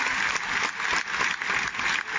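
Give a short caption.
Large bullring crowd applauding: dense, sustained clapping from thousands of spectators.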